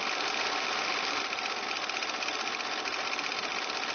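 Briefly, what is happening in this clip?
A small machine running with a steady whirr: a fast, even rattle with several constant tones over it.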